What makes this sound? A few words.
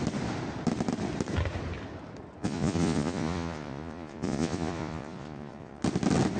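fireworks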